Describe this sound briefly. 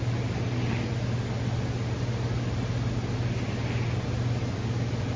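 Sleeping domestic cat snoring softly.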